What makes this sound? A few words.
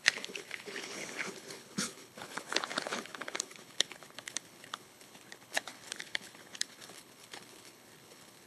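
plastic bag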